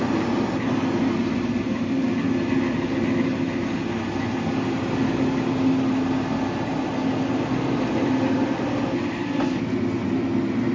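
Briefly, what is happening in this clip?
Metal planer running, carrying a cast-iron lathe bed under its cutting tool.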